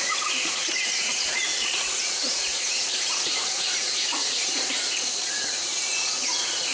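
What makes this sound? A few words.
birds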